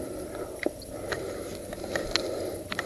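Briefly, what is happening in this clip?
A few light, irregular clicks and knocks over a steady low rumble.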